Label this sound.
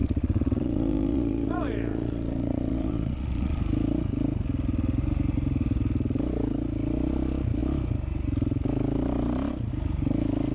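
dirt bike engine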